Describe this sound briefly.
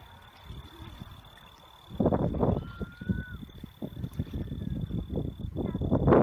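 Distant roar of a Falcon 9 first stage's nine Merlin engines, arriving long after liftoff as a low rumbling crackle in uneven surges.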